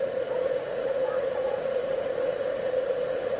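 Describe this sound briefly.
Hamilton Beach 1-litre stainless steel electric kettle heating water to the boil on its 1500-watt concealed element: a steady rushing noise with a humming note, the sound of the water starting to boil.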